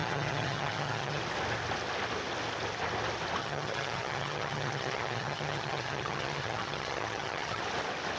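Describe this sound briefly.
Shallow rocky creek rushing over stones: a steady hiss of fast-flowing water.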